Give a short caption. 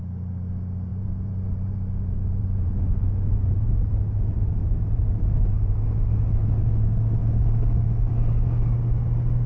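Honda Valkyrie's flat-six engine pulling steadily as the motorcycle accelerates, its note rising slowly and getting louder, with wind rushing over the microphone as speed builds.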